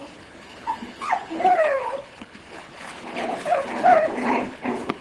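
Five-week-old Bolonka Zwetna puppies whimpering and yipping in two short bouts of high squeals that fall in pitch, about a second in and again around three to four seconds in.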